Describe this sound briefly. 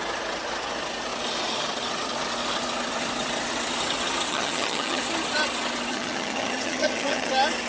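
Semi tractor reversing under a trailer to couple.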